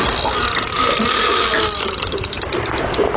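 Small Shimano spinning reel clicking rapidly under load from a hooked snapper. A faint thin whine comes in from about a half to one and a half seconds in.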